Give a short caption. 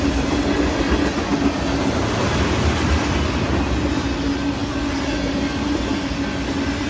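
Freight train of tank cars and covered hoppers rolling past: steady rumble and rattle of wheels on rail.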